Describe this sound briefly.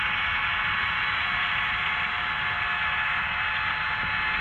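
John Deere 9420R tractor working in the field, heard as a steady hiss over a low, fluttering rumble, with a few faint constant whine tones. It holds at one level throughout.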